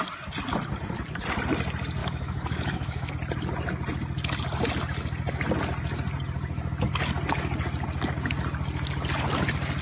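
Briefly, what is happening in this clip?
Kayak paddle strokes in river water: repeated splashes and trickling drips from the blades.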